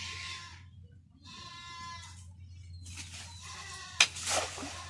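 Hand-thrown round cast net landing on pond water with a sharp slap and a short splash about four seconds in. Before it, two animal calls in the first two seconds.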